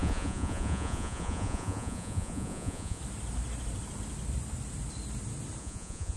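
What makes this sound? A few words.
thunder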